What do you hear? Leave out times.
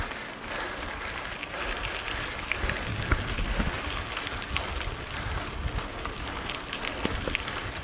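Mountain-bike tyres rolling over a loose gravel track: a continuous crunching hiss peppered with small stone clicks and pings, over a low, uneven rumble.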